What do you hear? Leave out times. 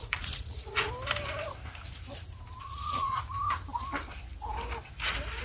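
Domestic hens clucking quietly.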